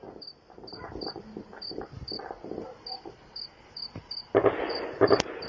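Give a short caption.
Gunfire.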